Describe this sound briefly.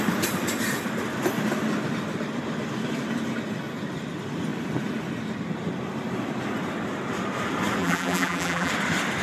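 Freight train tank cars rolling past: a steady rumble of steel wheels on rail, with repeated clacks as the wheels cross rail joints.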